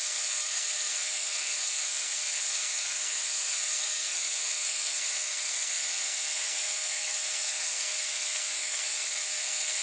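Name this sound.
angle grinder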